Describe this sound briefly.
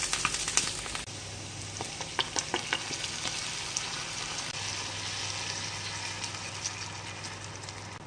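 Sliced red onions sizzling in hot oil in a nonstick frying pan.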